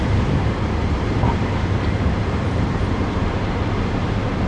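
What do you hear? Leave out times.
Road traffic: cars and pickups driving past over a steady low rumble.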